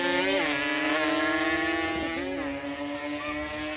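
A drag-racing vehicle's engine at high revs, pulling away and fading, with quick upshifts about half a second and about two and a half seconds in.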